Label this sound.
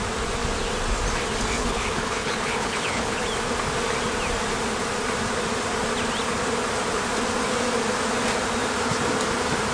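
honey bees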